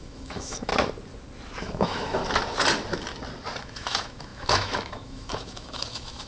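Paper crafting materials handled on a desk: intermittent rustling and crinkling with a few sharp taps, the loudest about two and a half and four and a half seconds in.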